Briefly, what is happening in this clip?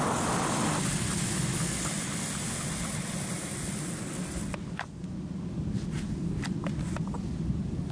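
A car passing by.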